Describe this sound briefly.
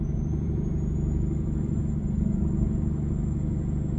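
Kenworth W900 semi truck's diesel engine running at highway speed with steady road noise, heard through the cab, over a thin high whine that glides up and down.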